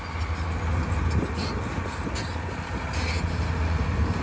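Crawler bulldozer's diesel engine running under load as the machine pushes dirt across a slope, a steady low drone with the noise of the tracks over it.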